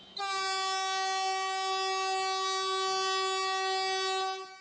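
Vande Bharat Express trainset's horn sounding one long blast on a single steady note, starting about half a second in, holding for roughly four seconds and fading out near the end.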